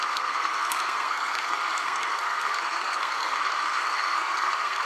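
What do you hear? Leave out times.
Steady, even hiss of rain sounds, unchanging throughout.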